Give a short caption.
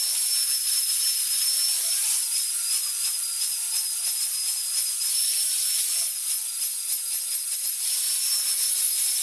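A grinder cutting a bevel into a cast-iron part, preparing the crack for welding: a steady high whine over a rasping hiss, wavering slightly as the load changes.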